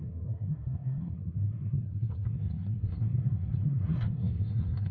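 ESA's sonification of Earth's magnetic field, made from Swarm satellite measurements: a deep, continuous rumble that swells a little midway, with hiss and scattered crackles over it.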